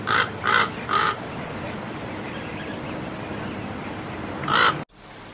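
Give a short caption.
Common raven calling: three short hoarse caws in quick succession.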